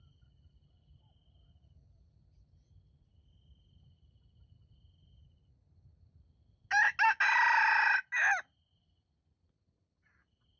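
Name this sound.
rooster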